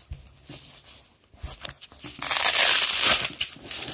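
Hook-and-loop (Velcro) fastener on a neoprene holster being pulled apart: a long, loud rip starting a bit over two seconds in, after soft rustling of the fabric being handled.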